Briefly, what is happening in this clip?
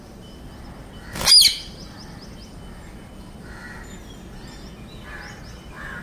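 Rose-ringed parakeet giving loud, short screeches.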